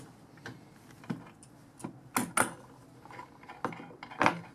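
Metal clinks and knocks as an adjustable spanner and brass compression fittings are handled on a plywood board. A handful of sharp clicks, the loudest two close together about two and a half seconds in and one more near the end.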